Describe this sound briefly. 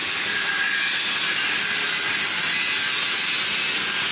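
Automatic vial sticker-labeling machine running: a steady mechanical whirr from its star wheel, feed worm and label rollers, with a faint steady tone.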